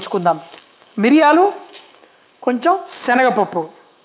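A man talking in short phrases over a faint sizzle of whole spices roasting in a steel pan.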